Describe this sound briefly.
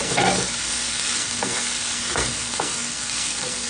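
Broccoli and leeks sizzling in olive oil in a nonstick skillet, stirred with a wooden spatula that knocks and scrapes against the pan at irregular moments.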